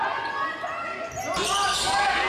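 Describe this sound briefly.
Basketball game sounds in a gym: a ball bouncing on the court amid voices.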